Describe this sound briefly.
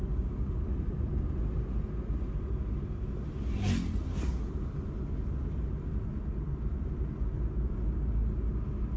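Steady low road-and-engine rumble of a vehicle driving along a paved road, heard from on board.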